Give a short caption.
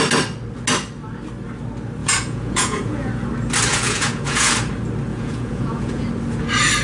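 Metal spoon clinking and scraping against a baking pan and a bowl as meatballs in sauce are spooned out.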